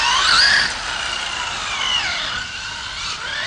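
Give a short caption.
Radio-controlled car's motor whining, its pitch rising and falling again and again as the car speeds up and slows down.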